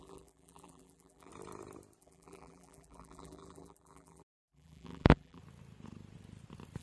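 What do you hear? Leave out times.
Domestic cats purring close to the microphone.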